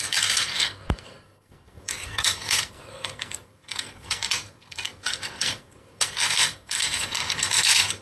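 Curled wild boar tusks clicking and clattering against one another as a hand moves through a pile of them. The clicks come in irregular bunches with short pauses between, loudest a little after the middle.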